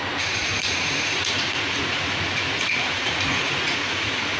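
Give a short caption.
Pakoras deep-frying in hot oil in a steel kadai, a steady sizzle, with a metal slotted spoon clinking against the pan about a dozen times as they are stirred and turned.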